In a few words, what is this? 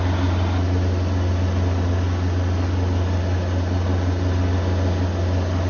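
boat engine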